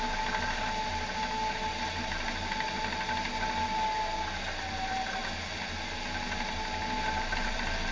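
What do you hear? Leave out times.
John Deere 750K crawler dozer's diesel engine running under load, heard from inside the cab, with the whine of its hydrostatic drive wavering in pitch.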